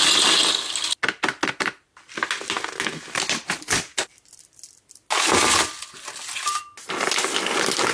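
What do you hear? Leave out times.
Plastic snack bags crinkling and rustling as hands handle them and tear them open, in bursts with a couple of brief pauses.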